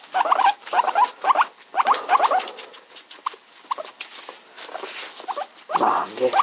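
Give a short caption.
Two guinea pigs chewing cucumber: rapid crunching and nibbling in quick runs, with short pauses between them.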